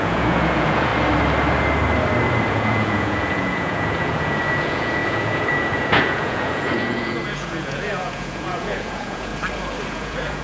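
Street traffic noise at a pedestrian crossing: a low vehicle rumble in the first couple of seconds fades away, with faint voices toward the end and a single sharp click about six seconds in.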